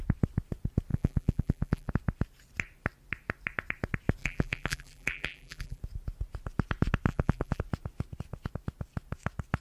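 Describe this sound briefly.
Lid of a small round container clicked open and shut close to the microphone.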